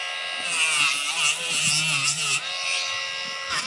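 Handheld rotary nail grinder running with a steady whine, grinding a dog's toenail. For about two seconds its pitch wavers and dips as the sanding bit bears on the nail.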